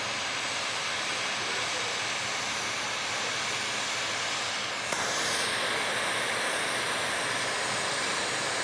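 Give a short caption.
Glassblower's bench torch flame hissing steadily as borosilicate tubing is turned in it.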